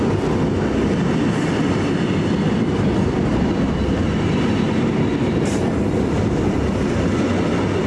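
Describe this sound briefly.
Container-laden flat wagons of an intermodal freight train rolling past close by at a steady speed: loud, even wheel-on-rail noise with a few faint clicks.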